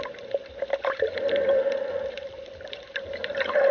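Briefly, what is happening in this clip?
Underwater sound picked up by a submerged camera.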